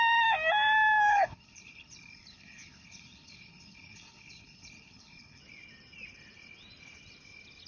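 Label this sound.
rooster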